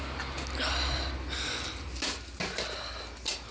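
Several sharp knocks in the second half: a small toy spade striking a plastic drink bottle on concrete steps. They follow a stretch of rustling and low rumble from handling.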